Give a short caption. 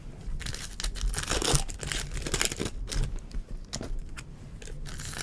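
Stiff foil trading-card pack wrapper crinkling and tearing as it is worked open by hand, in irregular crackly bursts with short pauses between.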